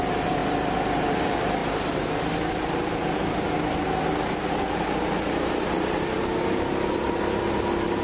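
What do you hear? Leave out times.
Go-kart engine running hard on the kart carrying the camera.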